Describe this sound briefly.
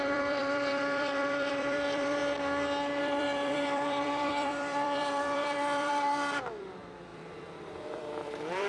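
Snowmobile engine running at high, steady revs.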